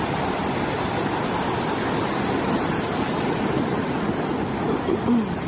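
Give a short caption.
Ocean surf breaking and washing over a rocky shoreline, a steady rush of waves.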